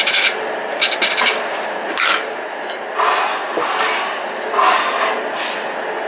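A small copper-coloured metal tin with a tight lid being worked open by hand: a few clusters of small scraping clicks, then one sharp click about two seconds in as the lid comes free, followed by soft rubbing as the tin and lid are handled.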